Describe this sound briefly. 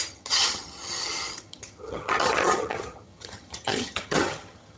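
Objects being handled on a desktop: a scattered series of sharp knocks and taps.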